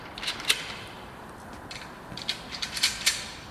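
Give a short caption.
Light metal clicks and clatter as the sweeper's steel frame and fittings are handled.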